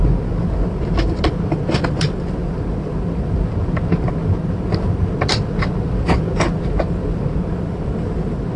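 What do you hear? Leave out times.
Wooden jigsaw puzzle pieces clicking and tapping as they are picked up, slid and pressed into place on a table.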